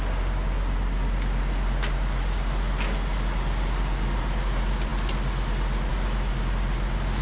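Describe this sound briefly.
Diesel semi-truck engine idling with a steady, deep, even rumble, and a few short sharp clicks or hisses over it.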